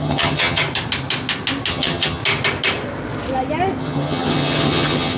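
Rapid knocking on a metal door, about fifteen sharp raps at roughly six a second, followed by a faint steady rush of noise.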